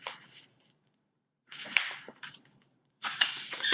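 Sheets of a scrapbooking paper pad being turned by hand: three short bursts of paper rustling with sharp snaps, the last one the loudest.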